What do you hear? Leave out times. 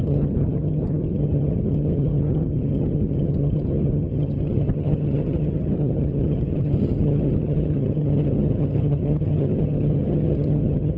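Wind rushing over the microphone of a bicycle-mounted camera while coasting fast downhill on a bicycle, a steady low rumble.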